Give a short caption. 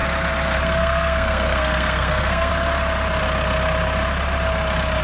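Massey Ferguson 385 tractor's four-cylinder diesel engine running steadily under load as it pulls a zero-till seed drill, with a steady whine over the engine note.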